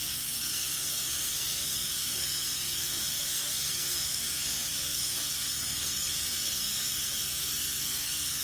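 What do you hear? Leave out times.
Band-saw blade sharpening machine running.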